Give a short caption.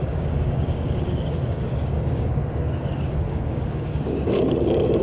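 Radio-controlled crawler truck driving over wood chips and up a slope.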